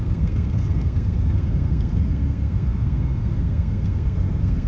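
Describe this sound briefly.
Steady, loud low rumble inside the cabin of an Airbus A380 moving along the runway: jet engine noise and the wheels rolling, holding even without a rise or fall.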